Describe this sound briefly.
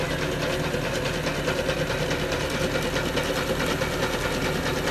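Tracked skid steer with a boom-mounted chainsaw pruner attachment running, a steady mechanical drone of engine and cutting head that grows gradually louder as the machine approaches.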